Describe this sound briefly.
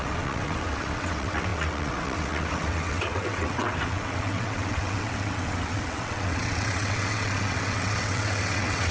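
Komatsu PC350 excavator's diesel engine running steadily under load, with a dump truck's diesel running alongside.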